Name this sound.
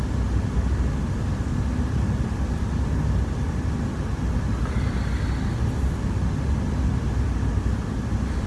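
room noise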